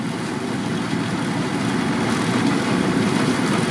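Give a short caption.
Heavy diesel farm machinery running: a Fendt tractor hauling a Beco Super 2800 tipping trailer across the field.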